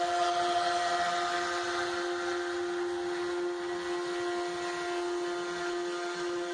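Tormach CNC mill's spindle running with a steady whine as its bit cuts a wooden mold, starting abruptly just after the start and holding the same pitch throughout.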